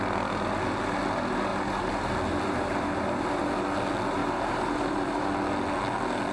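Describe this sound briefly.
MD 500-series turbine helicopter hovering close by, its main rotor and engine running steadily and evenly.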